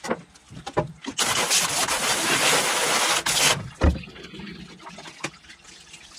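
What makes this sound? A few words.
hose spray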